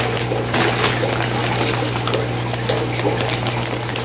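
Water-filled plastic fish-shipping bags crinkling and rustling as they are handled and lifted out of a styrofoam shipping box, with the water sloshing inside, over a steady low hum.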